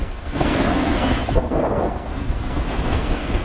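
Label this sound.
snowboard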